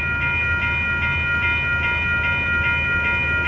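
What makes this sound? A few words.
crossing bell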